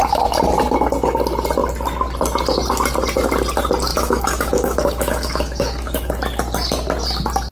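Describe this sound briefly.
Coconut water with jelly pieces poured from a can into a clear plastic cup.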